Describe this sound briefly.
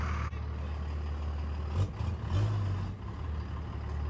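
Dodge Ram pickup truck's engine running steadily at low speed.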